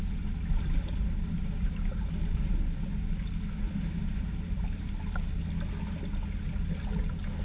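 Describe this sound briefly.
Steady, muffled low rumble of swimming-pool water picked up by a submerged camera.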